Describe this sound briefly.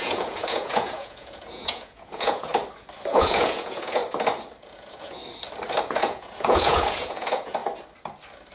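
Honda XL600R single-cylinder engine being kick-started over and over without firing.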